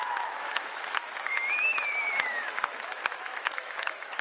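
Audience applauding and cheering, the clapping thinning out and getting quieter, with one high rising-and-falling whoop about one and a half seconds in.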